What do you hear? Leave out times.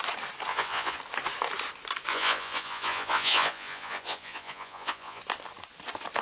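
Plastic packaging of an OLAES modular bandage crinkling as it is worked out of a tight nylon first-aid pouch: a run of irregular crackles and rustles.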